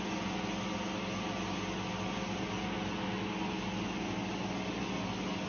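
Circular knitting machine for mink blanket and faux-fur carpet fabric running at steady speed: a continuous mechanical hum with a steady low tone and no change in pace.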